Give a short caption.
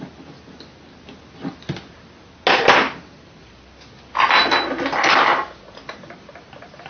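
Metal hand tools clicking and scraping against a 1934 Sunbeam Mixmaster's motor housing as it is taken apart.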